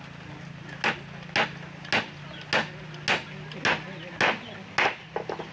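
Claw hammer driving a nail into the wooden rail of a plank chair frame: eight even strikes about half a second apart, the last the loudest, then a few light taps near the end.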